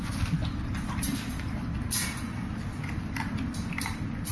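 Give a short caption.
Toy poodle puppies moving about on the plastic grid floor of a wire pen: scattered light clicks and rattles of paws and claws on the grid.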